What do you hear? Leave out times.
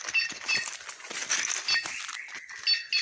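Footsteps crunching through dry leaf litter, with short high chirps repeated in pairs and threes over them.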